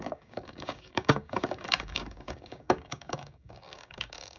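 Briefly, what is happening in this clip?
Clear plastic blister packaging and its card backing handled and pried open by hand.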